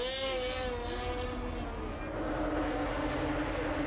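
Race snowmobile engines running, their pitch wavering up and down, then settling into a steady drone about two seconds in.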